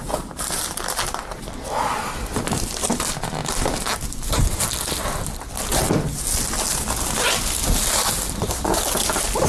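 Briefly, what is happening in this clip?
Plastic shrink-wrap film being slit at its weld seam and pulled and crumpled off a cardboard box: crinkling and tearing, with many short sharp crackles.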